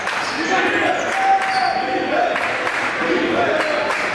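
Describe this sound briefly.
A basketball bouncing and being dribbled on a hardwood gym floor, many short knocks through the whole stretch, with shouts and chatter from players, benches and spectators echoing in the large gymnasium.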